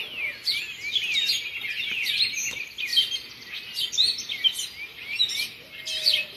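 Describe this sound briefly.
Dawn chorus: many birds chirping and singing at once in quick high chirps and trills, with soft, short low notes repeating underneath.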